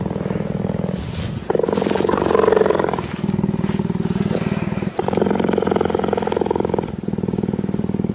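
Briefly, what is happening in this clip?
Cheetah purring loudly while being stroked, a continuous rough rumble that swells and eases with each breath in and out.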